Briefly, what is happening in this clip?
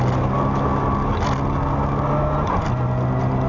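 Rally car engine heard from inside the cockpit at stage speed.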